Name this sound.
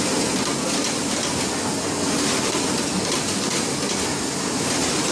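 corner pasting machine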